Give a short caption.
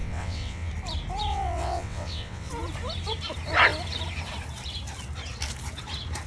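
Young miniature Schnauzer puppies whimpering and squealing now and then in short, sliding cries.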